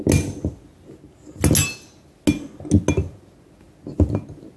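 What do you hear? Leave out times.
Metal clinks of a Torx driver being fitted into and turning the cylinder bolts on a Stihl MS 150 TC chainsaw engine as they are tightened in a cross pattern: about ten short, sharp clicks at uneven intervals.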